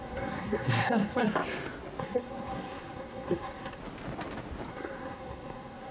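A brief, indistinct human voice about a second in, loudest at the start, then a quiet room with a few faint clicks.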